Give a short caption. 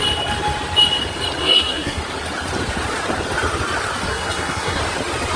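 Steady road traffic noise with wind rumbling on the microphone of a moving bicycle. A few short vehicle horn toots sound now and then.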